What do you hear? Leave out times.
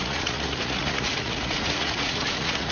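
Car being driven, heard from inside the cabin: a loud, steady rumble and rush of engine and road noise.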